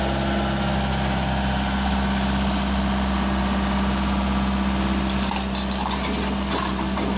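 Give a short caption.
Hyundai R555-7K mini excavator's diesel engine running steadily, its note shifting a few times as the hydraulics raise the boom and bucket.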